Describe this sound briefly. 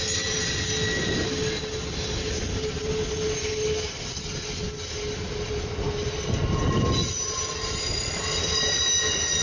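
Amtrak passenger cars rolling past, their wheels squealing in several steady high tones that change from car to car over the rumble of the wheels on the rails.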